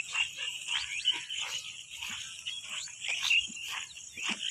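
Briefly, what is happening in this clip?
Outdoor animal chorus: many short, falling chirps at irregular intervals over a steady high hiss.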